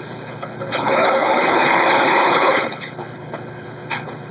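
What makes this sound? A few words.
sewing machine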